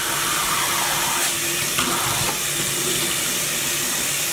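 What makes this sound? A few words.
water tap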